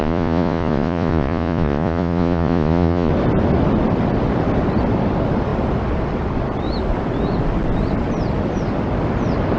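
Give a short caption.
Ocean surf breaking on the shore, with wind buffeting the microphone.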